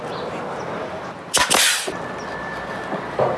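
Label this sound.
nail gun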